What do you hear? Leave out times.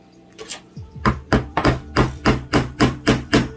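Hammer tapping a tack into a wooden board.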